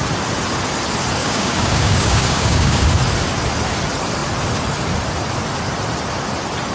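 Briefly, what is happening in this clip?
Strong wind blowing: a steady rushing hiss.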